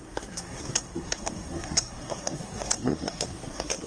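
Horse's hooves clopping on a tarmac road at a walk, about two to three hoofbeats a second, while it draws a cart, over a steady low rumble.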